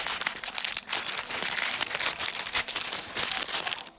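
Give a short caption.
Bag of Flamin' Hot Cheetos squeezed and crushed by hand: a dense crinkling crackle of the snack bag and the chips breaking inside it.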